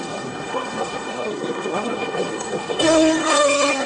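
A horn gives two short blasts in quick succession about three seconds in, loud over the chatter of a crowd of people standing around.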